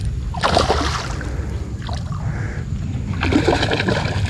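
Hooked bass splashing at the water's surface beside a kayak as it is reeled in: one sharp splash about a second in, and a louder stretch of splashing near the end.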